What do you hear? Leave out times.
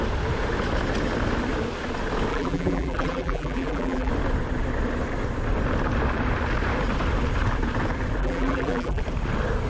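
Mountain bike riding down a rough dirt trail: steady wind rush over the microphone with rumble and rattle from the tyres and bike on the ground.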